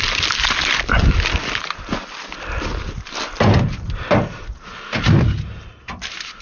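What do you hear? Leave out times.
Sawn ponderosa pine log rounds dropped one after another into a pickup truck bed, landing with a series of heavy wooden thunks against the other logs, with footsteps crunching on dry bark between them.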